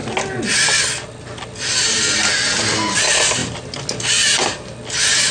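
LEGO Mindstorms NXT robot's servo motors whirring through their gears in repeated short bursts, each a second or less, as the robot drives and turns to realign itself at a maze cell. A sharp click about four seconds in is the loudest moment.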